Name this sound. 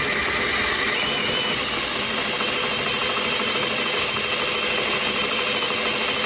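power drill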